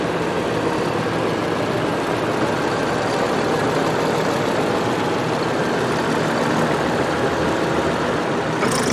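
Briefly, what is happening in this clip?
Challenger tractor's diesel engine running steadily.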